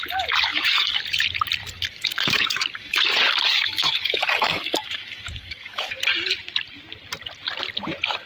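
Shallow muddy pond water sloshing and splashing as someone wades through it beside a plastic fish crate sitting in the water, in irregular bursts over the first half, then thinning to a few small splashes.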